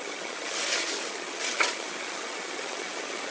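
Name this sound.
ambience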